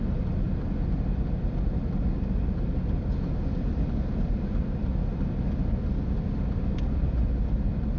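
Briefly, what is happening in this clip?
Car engine and road noise heard from inside the cabin: a steady low hum while stopped.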